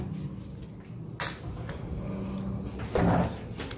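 A plastic freezer drawer pushed shut with a sharp click about one and a half seconds in, then a heavier thud a little after three seconds as the freezer is closed.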